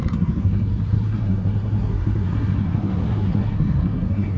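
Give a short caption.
Honda motorcycle engine running steadily at low speed as it rides along in slow traffic.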